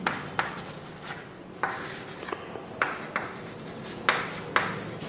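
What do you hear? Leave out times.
Someone writing by hand on a board: a run of short, irregular scratching strokes with small pauses between them.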